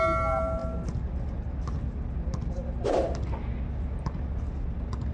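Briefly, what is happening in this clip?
Basketball striking the metal hoop rim.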